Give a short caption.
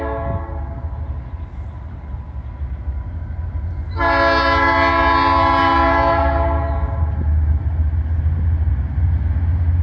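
Diesel locomotive air horn on a Finger Lakes Railway GE B23-7 sounding two blasts.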